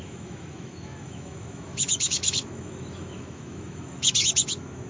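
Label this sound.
tit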